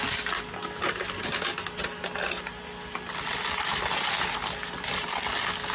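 Small plastic bags of round diamond-painting drills and a paper chart being handled and packed away: crinkling plastic with light clicking and rattling of the drills, coming in bursts with a quieter stretch in the middle.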